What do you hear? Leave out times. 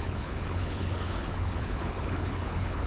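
Steady rush of a flowing stream, with a low rumble underneath.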